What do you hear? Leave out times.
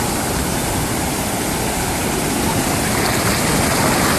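Heavy sea surf: waves breaking and white water foaming in a continuous rush.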